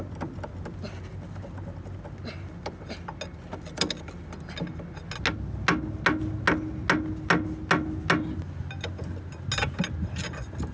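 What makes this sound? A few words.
hammer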